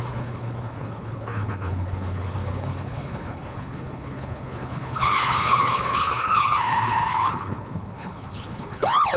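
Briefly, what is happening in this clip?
Patrol car engine running, heard from inside the cabin.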